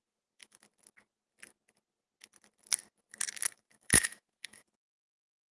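Eggshell clicking and crackling under fingers: scattered small clicks, a denser crunchy stretch about two and a half seconds in, and one sharp crack, the loudest sound, a little over three and a half seconds in, with the last ticks about four and a half seconds in.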